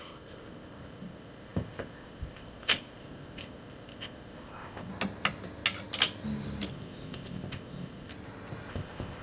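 Scattered clicks and knocks of hard plastic and aluminium 3D-printer frame parts being handled and fitted together by hand, with one sharper knock about two and a half seconds in and a quick run of clicks a little past halfway.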